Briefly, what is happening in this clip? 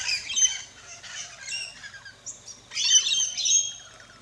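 A flock of rainbow lorikeets chirping and squawking, in dense runs of shrill screeching broken by a few short lulls.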